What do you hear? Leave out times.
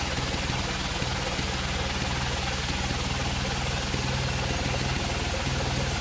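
Band sawmill running steadily while its blade cuts lengthwise through a large albasia log: a continuous mechanical drone with a constant cutting hiss.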